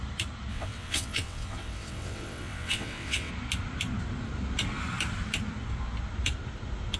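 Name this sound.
rotary switch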